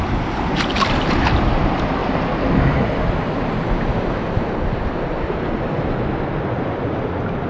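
Steady wind and water noise, with a few short light clicks about a half to one seconds in.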